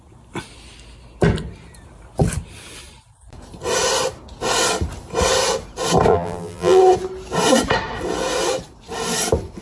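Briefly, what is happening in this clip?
A Royal Enfield Bullet 350 engine casting is rubbed back and forth against a flat sheet to check its face for warp.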